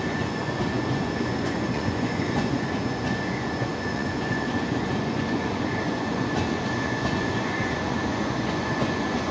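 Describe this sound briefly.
LHB passenger coaches of an express train rolling past on the track, a steady continuous rumble of wheels and running gear with a thin, steady high-pitched whine above it.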